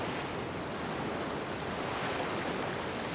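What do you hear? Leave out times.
Gentle waves washing onto a sandy beach. The wash is steady.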